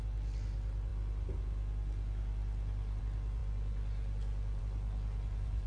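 A steady low hum with faint room noise over it, and no speech.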